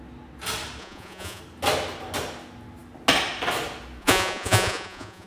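Oven door and metal baking tray being handled: about six short knocks and scrapes, with the door shut near the end, over a steady low hum.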